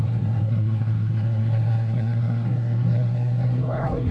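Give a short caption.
Dirt-track crate race car's V8 engine running, heard from inside the cockpit.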